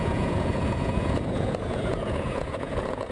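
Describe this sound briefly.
Traxxas E-Maxx electric RC monster truck heard from on board while driving hard over grass and gravel: the motor whine rises and falls with speed over a loud rumble of the chassis and tyres on rough ground.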